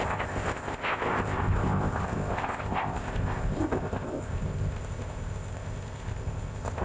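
A motor vehicle's engine running with a steady low rumble, mixed with wind noise on the microphone.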